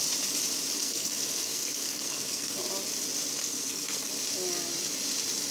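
Whole capelin shallow-frying in hot oil in a cast-iron skillet: a steady, bright sizzle, with a single light tap about four seconds in.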